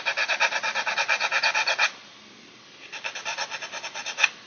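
Small hand file rasping on a plastic model-kit part in quick back-and-forth strokes. There is a short pause about two seconds in, then a second, fainter run of strokes.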